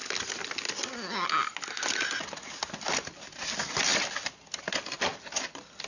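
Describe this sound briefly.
Cardboard toy box with a clear plastic window being handled: irregular taps, clicks and light scrapes as fingers press on the plastic and the box is turned over.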